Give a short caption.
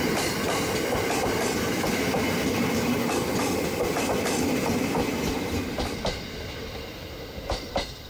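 A JR EF64 electric locomotive hauling a string of E217-series commuter cars away at low speed.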